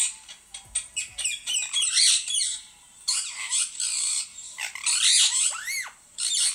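Indian ringneck parakeet chattering: a run of short chirps and clicks broken by sharp squawks, the loudest about two and a half and five and a half seconds in, with a few arching whistled notes just after the second.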